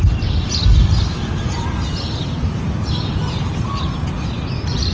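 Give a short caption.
Outdoor ambience of small birds chirping again and again, with a few short downward-sliding calls, over a steady low background.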